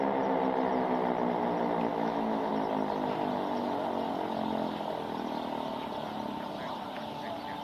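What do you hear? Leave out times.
Sentry 16V1T-B electromechanical outdoor warning siren winding down after a short test.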